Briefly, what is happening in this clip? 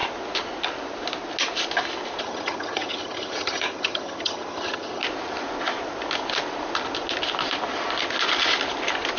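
Sheet of 15 cm origami paper being folded and creased by hand: faint, scattered crisp rustles and clicks, with a few longer rustles where the paper is worked harder.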